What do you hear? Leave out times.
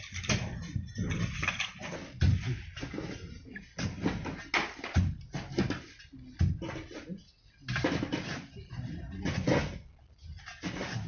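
Irregular scraping and clattering of sand and gravel being prised loose from a quarry cliff face with long poles and falling down it.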